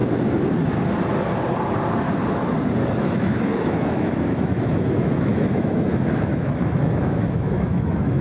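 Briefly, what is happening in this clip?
A rear-engined twin-jet airliner of the DC-9 type spooling up for takeoff.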